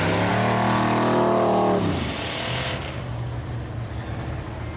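Rear-wheel-drive ice race car engine accelerating hard, its pitch climbing for about two seconds before dropping off sharply, with engines running lower and steadier after that.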